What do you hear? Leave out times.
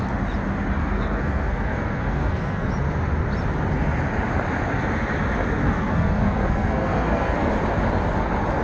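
Steady outdoor background noise: a low rumble of wind on a handheld phone's microphone, mixed with distant road traffic.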